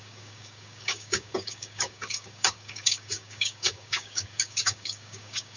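Metal spatula scraping pressed highlighter powder out of a compact: a quick, irregular run of small dry scratches and ticks that starts about half a second in.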